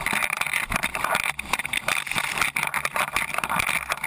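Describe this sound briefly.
Jet ski engine running at speed, its pitch rising and falling with the throttle, under a constant rush of splashing spray and chop hitting the hull.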